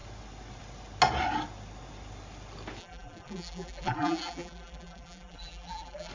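Chopped onion scraped off a metal kitchen knife into a ceramic bowl, with two short knocks of the blade against the bowl, about a second in and again about four seconds in.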